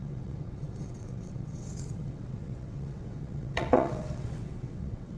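Surgical scissors being handled: a faint rustle, then a single sharp metallic click with a brief ring about three and a half seconds in, over a low steady room hum.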